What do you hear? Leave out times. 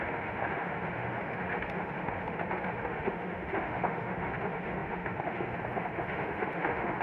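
Wildfire burning.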